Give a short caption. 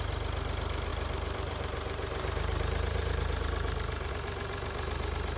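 Engine of a front loader running steadily while it lifts and lowers a heavy log on a chain.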